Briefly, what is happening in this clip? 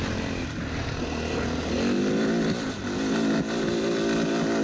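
KXD 200 cc ATV engine heard from a camera mounted on the quad, revving up and down as it is driven over rough ground.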